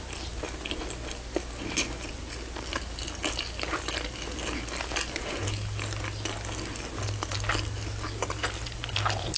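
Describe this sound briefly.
A person chewing soft bread close to a microphone, with wet mouth clicks and small crackles of crust throughout, over a steady low hum.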